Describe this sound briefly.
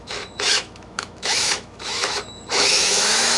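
Cordless drill with a 1/4-inch bit drilling out a stripped M6 bolt hole in the aluminium of a Honda GCV160 mower engine, to make room for a Helicoil insert.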